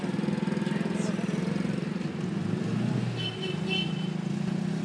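Street traffic heard from inside a moving car: vehicle engines running with a fast, even pulsing, a motor-scooter among them. Two short high-pitched chirps come about three and a half seconds in.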